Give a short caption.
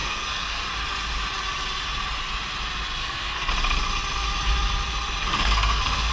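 Go-kart engine running at speed, its pitch rising and falling with the throttle through the corners. A deep rumble of wind and vibration sits under it on the kart-mounted camera.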